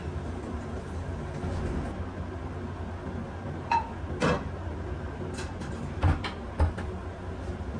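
A ceramic plate clinks, with a short ring, as it is set into a dish-drying rack about halfway through, then knocks a second time. A few more knocks follow as the kitchen cabinet door over the rack is shut.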